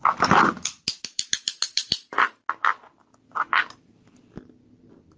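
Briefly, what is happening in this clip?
Metal parts of an angle grinder's gear housing being fitted together by hand.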